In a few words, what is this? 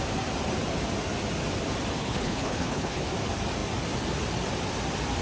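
waterfall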